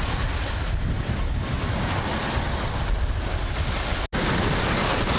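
Strong wind buffeting the microphone over the surf of a stormy sea. The sound cuts out for an instant about four seconds in.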